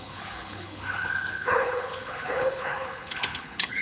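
A dog calling in the shelter kennels, with its loudest calls about two seconds in, followed near the end by a few sharp metallic clicks from a kennel cage door latch being handled.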